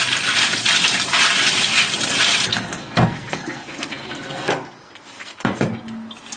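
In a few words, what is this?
cockles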